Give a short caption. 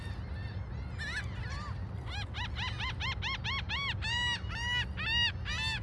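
Gulls calling.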